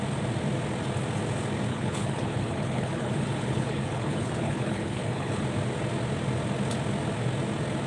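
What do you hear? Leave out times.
A steady mechanical hum, like a running motor.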